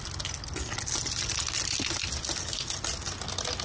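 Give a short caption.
Thin icicles and glaze ice snapping off a wooden deck railing as a hand sweeps along it, breaking in a dense tinkling crackle of many small clicks as the shards scatter onto the deck.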